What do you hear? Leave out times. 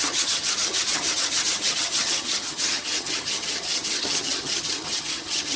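Sandpaper on a wooden paint paddle used as a flat sanding block, rubbed by hand over a painted steel car fender in quick, steady back-and-forth strokes. It is scuffing down the old paint in preparation for painting.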